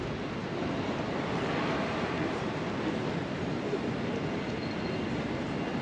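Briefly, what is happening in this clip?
Steady outdoor background din.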